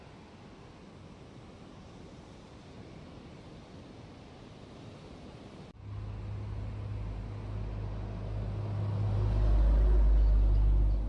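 Swollen, muddy river in flood rushing as a steady roar of water. About two-thirds of the way in the sound cuts to a heavy low rumble from a vehicle passing on the road, which swells, is loudest shortly before the end, and then eases off.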